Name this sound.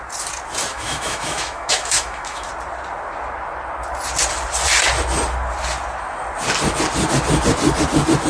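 insulation knife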